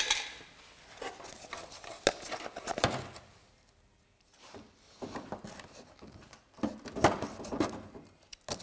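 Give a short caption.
Irregular metal clinks, knocks and scrapes of hand work freeing the headlight bowl and its wiring grommet from a Land Rover Series III front wing.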